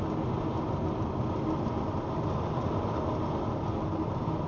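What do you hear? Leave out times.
Medium-duty tow truck's diesel engine and tyres at highway speed, heard from inside the cab as a steady drone.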